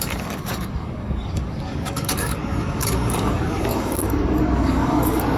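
Clear plastic egg carton crackling and clicking as it is handled and set down, with a low rushing noise that swells in the second half and then fades.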